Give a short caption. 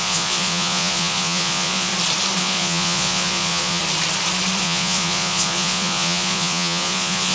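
Steady, heavy rain falling.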